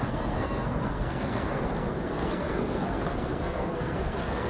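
Steady outdoor wind noise buffeting the microphone, a continuous low rumble with a general hiss of open-air ambience.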